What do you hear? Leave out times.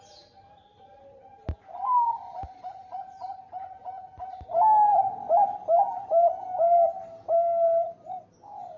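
Zebra dove (Bangkok-bred perkutut) singing.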